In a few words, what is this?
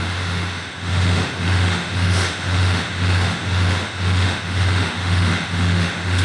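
machine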